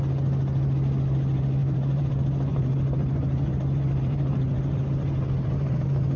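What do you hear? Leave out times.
Aircraft in flight heard from inside the cabin: a steady, unchanging engine drone with a strong low hum.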